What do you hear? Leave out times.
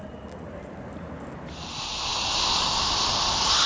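ARS Pyro Xiuladors ground-whistler fireworks, which whistle as they skid along the ground. One starts with a sudden pop and gives a loud, high whistle that slowly sinks in pitch.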